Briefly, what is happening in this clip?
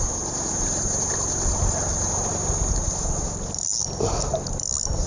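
Steady, high-pitched chorus of insects, over a low, uneven rumble.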